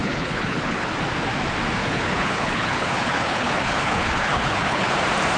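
Steady rushing of a fast mountain river, an even wash of water noise that grows slightly louder.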